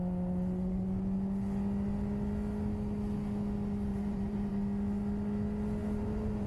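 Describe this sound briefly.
Honda CBR600RR inline-four sport bike engine with a Two Brothers aftermarket exhaust, under way at steady throttle with wind rush on the helmet camera.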